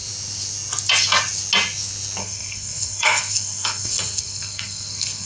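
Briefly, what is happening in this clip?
Scattered light metal clicks and clinks, about ten separate taps, from parts being handled around the splined driveshaft and bearing retainer of a stern-drive lower unit, over a faint low hum.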